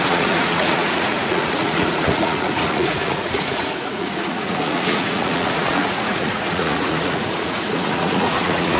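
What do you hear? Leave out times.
Steady rush of wind and sea around a sailboat under way in open ocean.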